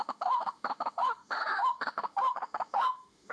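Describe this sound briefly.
Barred rail (tikling) calling.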